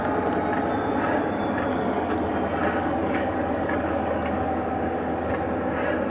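Märklin gauge 1 model train running on garden track: a steady rolling rumble with a low hum, and faint regular clicks about twice a second as the coaches' wheels pass over the track.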